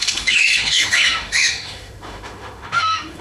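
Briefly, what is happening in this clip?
Cockatiel chirping.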